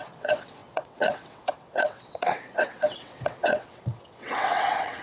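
Stainless bushcraft knife carving hard, knotty dry blackthorn: a string of short, sharp snaps as each stroke bites off a shaving, about one every half second to a second, then a longer scraping stroke near the end. Birds chirp faintly at the start and near the end.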